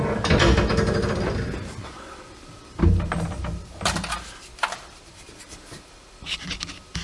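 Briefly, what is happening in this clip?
Steel-on-steel handling.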